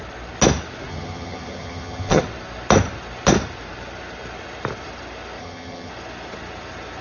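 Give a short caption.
Hand hammer striking a red-hot coil-spring steel knife blade on a steel disc anvil. The blows come as sharp metallic strikes in short runs of two to six.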